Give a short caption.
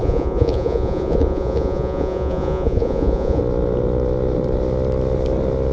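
KTM Duke motorcycle engine running with its exhaust baffle removed.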